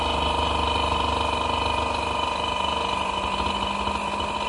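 Vacuum laminating machine for phone screens running, its pump making a steady mechanical hum with a few steady tones as it holds the chamber under vacuum during lamination.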